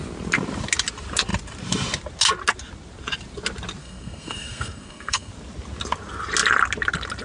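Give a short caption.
A person chewing a mouthful of protein bar with the mouth closed, with scattered sharp crinkles of its foil wrapper.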